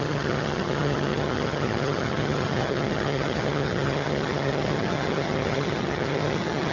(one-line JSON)
{"title": "玉門關, 種瓜坑, Puli Township - sound of the river", "date": "2016-07-27 14:46:00", "description": "The sound of the river\nZoom H2n MS+XY +Spatial audio", "latitude": "23.96", "longitude": "120.89", "altitude": "420", "timezone": "Asia/Taipei"}